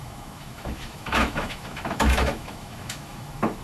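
A door being opened, heard as a series of soft knocks and clicks over about three seconds, the loudest near the middle.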